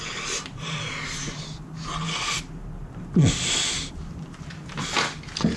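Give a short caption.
A man breathing hard while straining to turn a stuck folding-hinge bolt on a Brompton folding bike.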